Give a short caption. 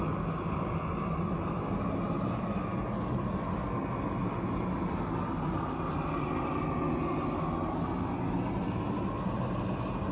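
Propane roofing torch burning steadily: a loud, even rush of flame whose tone wavers slowly as the nozzle is swept back and forth over icy pavers to melt the ice.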